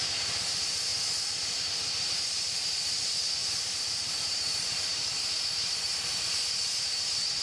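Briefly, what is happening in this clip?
Sikorsky S-76 air ambulance helicopter running on the ground with its rotor turning: a steady, loud turbine whine over the rotor noise.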